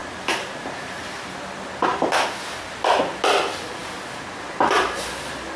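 High-heeled stiletto pumps clicking on a hard wooden floor as she walks: about eight sharp heel strikes at an uneven pace, the loudest ones in the middle, with a short echo from a small bare room.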